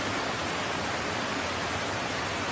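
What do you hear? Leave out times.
Waterfall, its falling water rushing steadily with no change in strength.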